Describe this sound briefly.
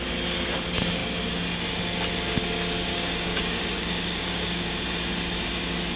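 Mazak VCN-510C machining center's 4th-axis rotary table turning under power: a steady mechanical hum with a constant low tone, running smoothly and quietly.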